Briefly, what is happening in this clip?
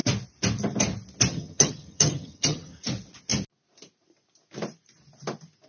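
A run of about a dozen sharp knocks.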